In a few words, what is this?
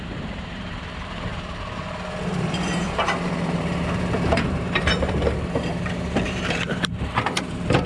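tractor engine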